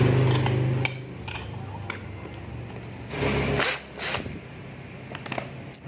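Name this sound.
cordless drill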